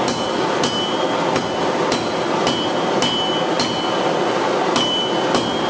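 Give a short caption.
Hand hammer striking red-hot steel on an anvil.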